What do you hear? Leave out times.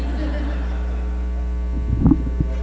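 Steady electrical mains hum in the audio feed, a low buzz with many overtones.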